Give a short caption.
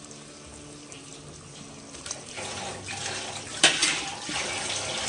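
Broth boiling in an aluminium pressure-cooker pot.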